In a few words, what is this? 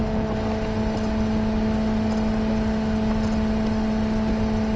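hum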